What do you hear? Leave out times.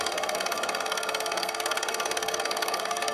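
Film projector running: a steady mechanical whir with a constant hum of several fixed tones over an even hiss.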